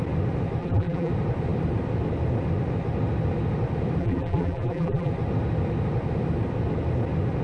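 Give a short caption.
Steady cockpit noise of an Airbus A320 taxiing onto the runway: the even, low rumble of its jet engines at taxi power mixed with air and fan hiss.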